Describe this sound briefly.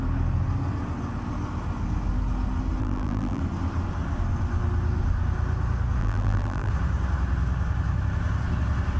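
Engine of the vintage vehicle KNG 374, heard from the cab while driving.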